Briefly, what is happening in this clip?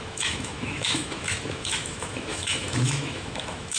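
Close-up eating sounds: a man chewing and smacking on mouthfuls of rice, with fingers mixing rice on a banana leaf. The sound is a run of small, irregular wet clicks and smacks.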